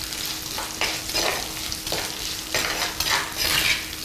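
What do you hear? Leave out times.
Steel spatula stirring shallots and curry leaves frying in oil in a clay pot.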